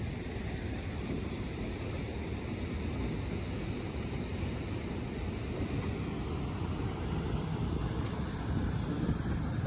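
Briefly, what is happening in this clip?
Steady rush of a fast-flowing shallow river running over riffles, with wind buffeting the microphone.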